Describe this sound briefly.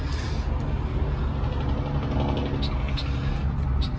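Steady low engine rumble, with scattered light clicks and taps.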